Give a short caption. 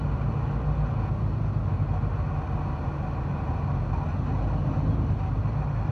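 Semi-truck's diesel engine running steadily, a low drone heard from inside the cab, with road noise as the truck rolls slowly in traffic.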